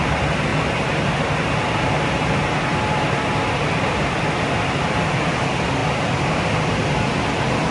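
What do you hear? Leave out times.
WashTec SoftCare Bravo rollover car wash running, a loud, even rushing noise with a steady low hum underneath that holds without a break.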